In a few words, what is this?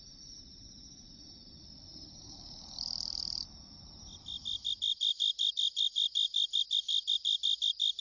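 katydid and cricket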